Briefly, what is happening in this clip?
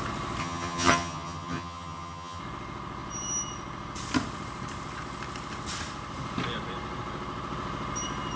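Rotary dual-head cup filling and sealing machine running: a steady motor hum with irregular sharp clacks and short bursts of air from its pneumatic parts.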